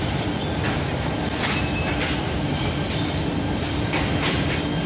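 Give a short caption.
Steady din of a bicycle frame workshop.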